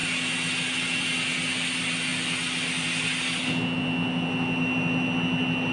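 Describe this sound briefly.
Steady machinery hum with a high whine over it, from running plant equipment.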